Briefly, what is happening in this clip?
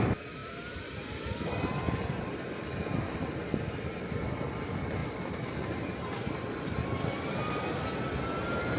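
E-Z-GO RXV electric golf cart accelerating at full throttle: the drive motor's whine rises in pitch over a loud rushing noise of wind and tyres.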